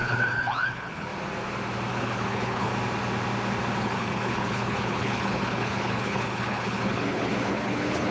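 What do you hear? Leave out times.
Sirens of responding fire apparatus.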